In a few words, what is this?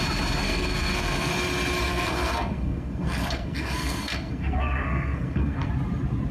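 exhaust fan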